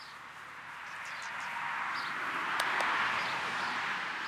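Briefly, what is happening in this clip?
Outdoor birdsong.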